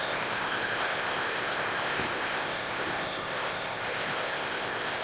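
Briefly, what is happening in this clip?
Cedar waxwings giving high, thin, lisping calls: short single notes scattered throughout.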